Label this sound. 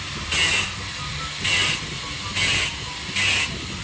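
angle grinder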